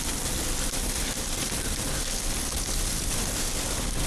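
Bicycle tyres rolling over a gravel and dirt trail: a steady crackling hiss with scattered small clicks, over a low rumble.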